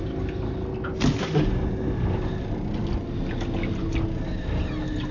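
Steady low rumble and hum of a boat on the water, with one sharp knock a little over a second in and a few smaller clicks after it.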